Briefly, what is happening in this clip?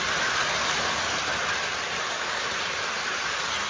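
Lionel O gauge model train running on the layout's three-rail track.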